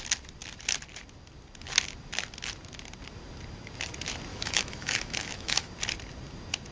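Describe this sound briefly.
Plastic Rubik's cube being turned by hand during a timed solve: quick, irregular clicking and scraping of the layers, in flurries of turns broken by short pauses.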